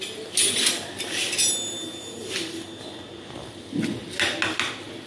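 A kitchen knife cutting into a potato gratin in a glass baking dish: faint clinks and scraping, then three sharp clicks close together near the end as the blade knocks against the glass.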